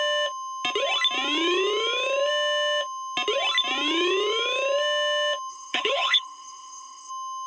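NOAA Weather Radio warning alarm tone, a steady 1050 Hz tone sounding an alert, with a loud rising whooping alarm sweep layered over it. The sweep repeats about every two and a half seconds and each one ends in a brief held note. The last sweep is cut short about five and a half seconds in, leaving the steady tone alone.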